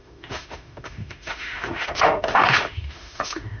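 Pages of a hardcover picture book being turned and handled: a run of paper rustles and soft knocks, loudest a little past halfway.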